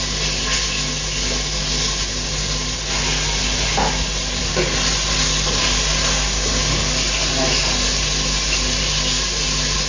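Pieces of lamb sizzling steadily in hot oil in a stainless steel pot, searing at the start of a stew, stirred with a wooden spoon partway through.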